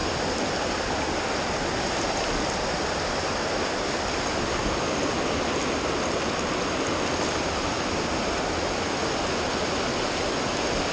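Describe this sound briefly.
River water rushing steadily over shallow riffles: an even, unbroken sound of flowing water.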